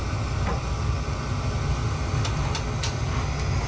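Steady low engine rumble in an aircraft cockpit during slow taxiing, with a few light clicks a little past halfway through.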